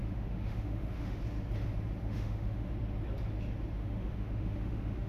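Steady low rumble aboard a large container ship underway, mixed with noise from wind on the microphone.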